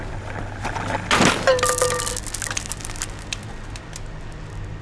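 A loud clatter about one and a half seconds in as a box of bead packets hits the pavement, followed by a short held tone and a quick run of small clicks as loose beads scatter and bounce across the ground.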